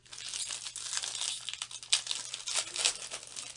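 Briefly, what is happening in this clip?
A foil pack of Topps Museum Collection football cards being torn open and crinkled by hand: a dense, irregular run of crackles.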